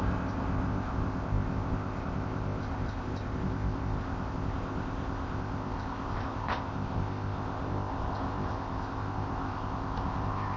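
Steady low outdoor rumble, like vehicles running in the distance, with a few faint high chirps and one sharp click about six seconds in. A deeper hum grows louder near the end.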